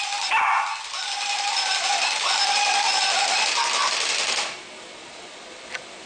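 A single sharp dog bark, then the gear motors of a Tekno toy robot dog whirring and grinding steadily for about four seconds as it walks, stopping abruptly.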